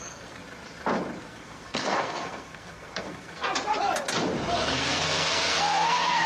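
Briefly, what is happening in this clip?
A few short thumps and shouts.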